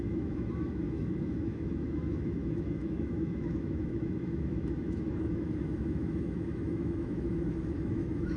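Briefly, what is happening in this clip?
Steady cabin noise of a Boeing 737-800 heard from inside the cabin: its CFM56-7B jet engines and the airflow make a constant low rumble, with a faint steady high whine above it.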